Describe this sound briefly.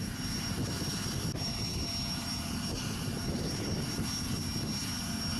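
Business jet's turbofan engines idling steadily while the jet stands on the ramp: a constant high whine over a broad rush.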